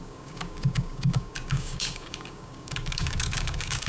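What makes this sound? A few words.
keyboard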